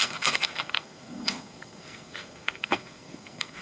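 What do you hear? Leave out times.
Samsung Galaxy S4's plastic back cover being snapped onto the phone: a series of sharp clicks as its clips catch, with some handling rustle.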